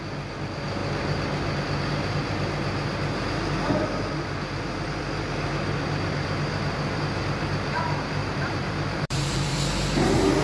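Caterpillar 320D excavator's six-cylinder diesel engine running steadily with a low hum. The sound breaks off for an instant about nine seconds in, then the engine carries on.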